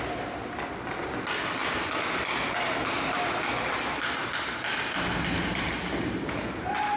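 Ice hockey play in a rink: sticks and puck clacking on the ice and boards, with a quick run of sharp knocks from about one to five seconds in.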